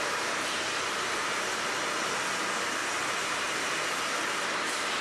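Steady machinery noise: an even hiss with a faint low hum, and no distinct clanks or strokes.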